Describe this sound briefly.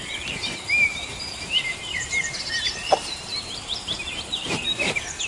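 Outdoor ambience of many birds calling in a continuous chorus over a steady background hiss, with scattered short knocks and clicks.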